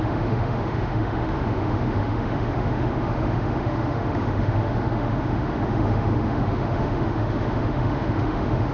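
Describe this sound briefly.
Steady engine and road noise heard from inside a vehicle cruising at highway speed, an even low rumble with no distinct events.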